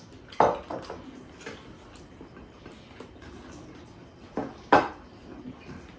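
Dishes knocking and clinking on a table: a sharp pair of knocks just after half a second in, and another pair near five seconds in.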